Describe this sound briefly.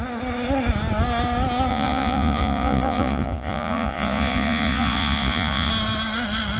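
Gas RC outrigger boat's Zenoah two-stroke engine running at high speed across the water, a steady high drone whose pitch wavers slightly.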